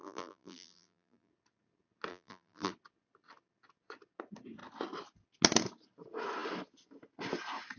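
A cardboard trading-card box being slit open with a box cutter and its lid pulled off: stop-start scraping and rustling of blade and cardboard, with a sharp click about five seconds in.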